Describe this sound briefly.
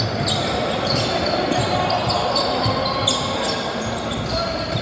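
Basketball bouncing on a hardwood gym floor during play.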